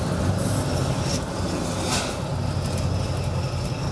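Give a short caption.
Scania 164L 580 V8 diesel truck engine with an open exhaust, running under load in the cab. Its deep note climbs and drops as the truck pulls through the gears.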